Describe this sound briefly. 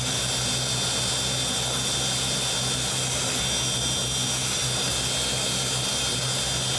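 AgustaWestland AW139 helicopter's twin turboshaft engines and rotor running, heard from the cockpit: a steady high turbine whine over a low rotor hum.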